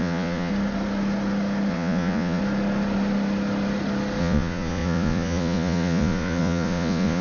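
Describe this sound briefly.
Mercury outboard motor running at cruising speed, with the wake rushing behind the boat.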